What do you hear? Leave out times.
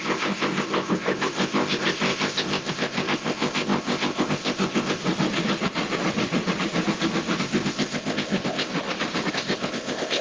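Steam locomotive working a train, with rapid, evenly repeating exhaust chuffs over a hiss of steam and the rumble of the train on the rails.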